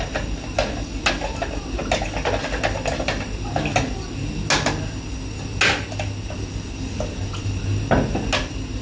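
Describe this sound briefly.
Kitchen handling sounds of a spoon and glassware.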